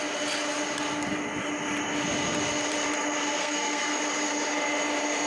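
Jet engines of a four-engine Boeing 747-400 freighter running with a steady whine over a broad rush of noise, slowly growing louder.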